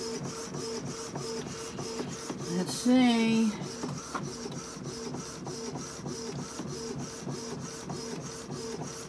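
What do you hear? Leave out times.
Canon PIXMA G3270 MegaTank inkjet printer printing a 4x6 photo: a steady hum with a fast, even mechanical rhythm as the carriage and paper feed run.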